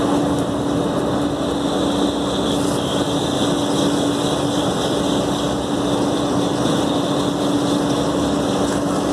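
Water from a hose spraying and splashing onto an air-cooled chiller's finned condenser coil during a coil wash, a steady hiss over a steady hum.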